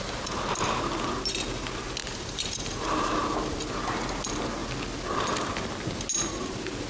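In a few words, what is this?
boots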